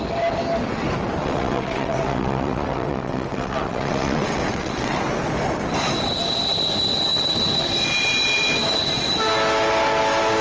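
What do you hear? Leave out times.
Trem da Vale museum train running along the track, heard from inside the carriage, with steady rolling rumble.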